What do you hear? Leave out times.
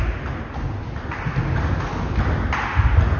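Table tennis rally.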